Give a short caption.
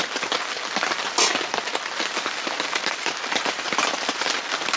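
Steady rain falling on the tent fabric overhead.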